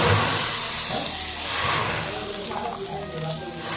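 Hot ghee tadka hitting cooked dal: a loud sizzling hiss that dies down over the first couple of seconds. It swells briefly again near the end as a ladle turns the dal over the tadka.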